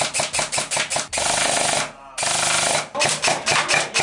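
Electric gearbox-driven M4 gel blaster (MK V2 CNC gearbox, M150 motor, Leviathan V2 fire control unit) firing in rapid bursts: strings of separate shots at about eight a second alternate with bursts where the shots run together into one unbroken stream, with a brief pause about two seconds in. Shooting really, really fast.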